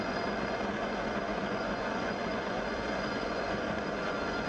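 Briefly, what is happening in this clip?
AV-8B Harrier jet noise from Rolls-Royce Pegasus turbofans: a loud, steady rushing with several high whining tones on top, heard from the open cockpit on the flight deck.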